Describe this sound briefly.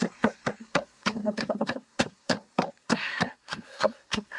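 A pestle pounding fresh red chilies in a stone mortar.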